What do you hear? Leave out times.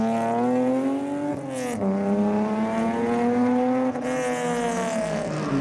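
Tuner car's engine revving hard as the car accelerates toward and past, its pitch climbing steadily.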